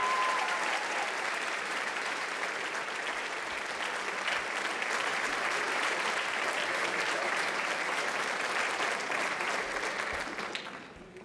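Audience applauding, a steady clatter of many hands clapping that dies away near the end.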